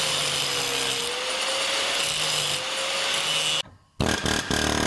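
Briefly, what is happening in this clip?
Power tool running under load in several short bursts with abrupt starts and stops, working to strip an unwanted bracket and nuts from the part.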